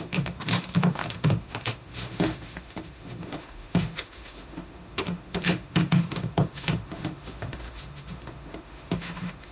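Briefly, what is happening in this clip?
A deck of tarot cards being shuffled by hand: runs of quick clicks, flutters and taps as the cards are split and pushed back together.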